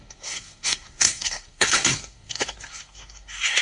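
Packaging being unwrapped and a small cardboard box opened: a string of short crackles and rustles with a few sharper snaps.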